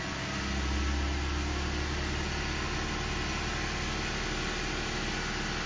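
2010 Hyundai Accent's four-cylinder engine running steadily with the throttle held at about 2000 RPM, as the engine is held at that speed to test the O2 sensors' response.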